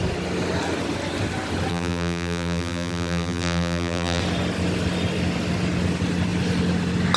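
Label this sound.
hum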